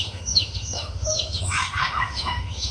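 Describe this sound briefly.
Forest birds calling: a fast, even run of short high chirps that keeps going throughout, with a few lower calls now and then.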